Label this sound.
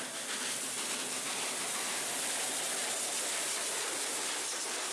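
steam train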